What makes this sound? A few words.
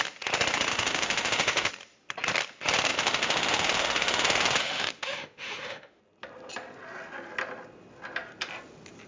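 ratchet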